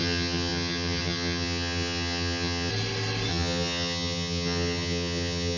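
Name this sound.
CNC spindle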